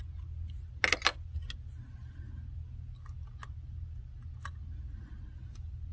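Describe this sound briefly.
Small scattered clicks and taps of tweezers and fingers working on the internals of an opened 13-inch MacBook Pro.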